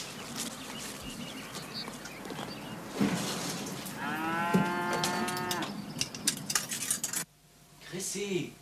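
A cow mooing once: a single long call of about a second and a half, starting about four seconds in. It is followed by a run of sharp clicks and knocks, and the outdoor background cuts off suddenly near the end.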